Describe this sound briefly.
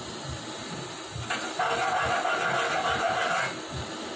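Steady hiss of a lit hand-held gas torch flame.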